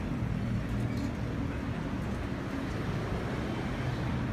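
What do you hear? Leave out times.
Low rumble of road traffic.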